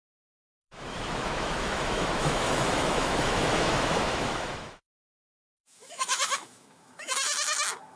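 Surf washing over shore rocks for about four seconds. Then young ibex bleat twice with quavering calls, the second longer and louder.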